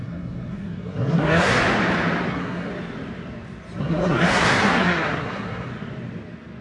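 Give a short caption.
Whipple-supercharged 5.0-litre V8 of a 2024 Mustang GT idling steadily.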